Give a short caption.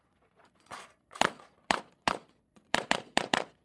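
A 9mm Dan Wesson 1911 pistol firing a string of shots, about eight in all, several in quick pairs.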